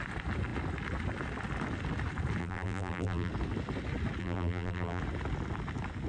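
Wind rushing over a handlebar-mounted microphone on a bicycle riding fast downhill, with the tyres rattling and crunching over a gravel path.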